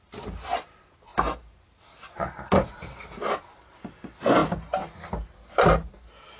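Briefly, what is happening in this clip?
Plywood panels of a homemade wooden planer housing being slid together and pushed into place by hand: an irregular series of short wood-on-wood scrapes and knocks.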